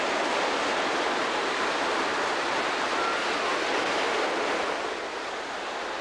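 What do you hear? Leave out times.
Ocean surf breaking and washing in: a continuous rush of foaming water that swells louder and eases off several times.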